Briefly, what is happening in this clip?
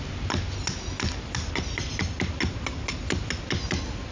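A blade chopping into a wooden branch.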